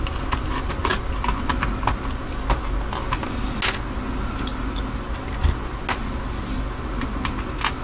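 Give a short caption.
Irregular clicks and light plastic clatter from an Amiga 2000 keyboard being handled and opened up, its keys and case knocking as it is moved.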